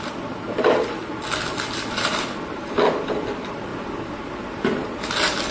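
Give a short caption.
Plastic biscuit packet crinkling and rustling in the hands as biscuits are packed into a plastic box, with a few sharp clicks and knocks of the box.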